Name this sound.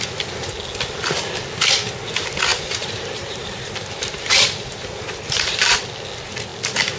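ski poles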